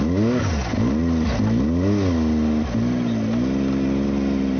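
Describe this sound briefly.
Can-Am Maverick X RC Turbo RR side-by-side's turbocharged three-cylinder engine working hard, heard from the cab, its revs rising and falling again and again while it drives up a sandy slope in four-wheel drive with the front diff locked.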